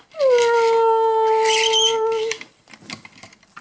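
A voice holding one long howl-like 'ooo' note for about two seconds, with a short drop in pitch at its start.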